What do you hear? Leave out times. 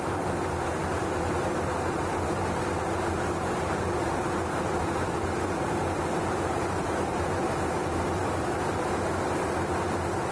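Steady, loud rush of airflow and engine noise inside a KC-135 Stratotanker's boom operator pod during aerial refuelling.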